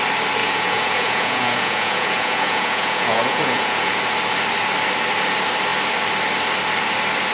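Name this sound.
electric motor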